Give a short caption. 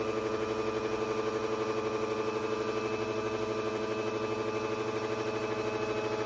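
Blender motor running steadily, a constant hum with a fast, even flutter.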